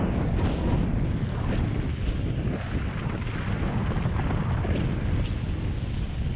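Wind buffeting the camera microphone over the rumble of mountain bike tyres on a dirt trail, with brief rattles and clicks from the bike over bumps on a fast descent.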